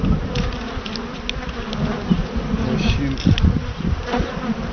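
Honeybees buzzing around an open hive, with a few short knocks and scrapes as a wooden frame is worked loose and lifted out.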